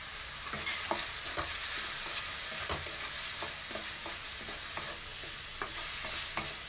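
Chopped red onions sizzling in hot oil in an aluminium kadai: a steady frying hiss with scattered light clicks and taps as the onions go in by hand and are stirred.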